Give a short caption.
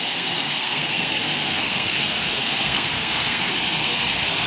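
Waterfall cascading over layered rock ledges into a shallow pool.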